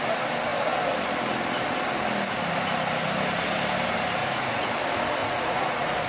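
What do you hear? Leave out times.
Diesel engine of a Kobelco crawler excavator running steadily.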